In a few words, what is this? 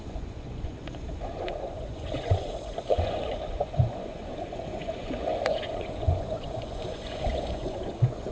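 water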